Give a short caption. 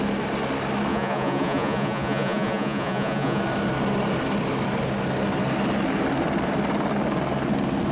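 Airbus H125 helicopter running at close range: a steady high turbine whine that rises slowly, over the beat of the main rotor.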